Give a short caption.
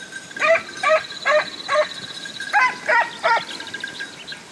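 Italian hound (segugio italiano) baying in short yelping barks.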